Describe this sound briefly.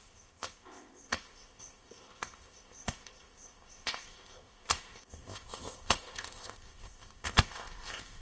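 A hand hoe chopping down into soil in repeated single strokes.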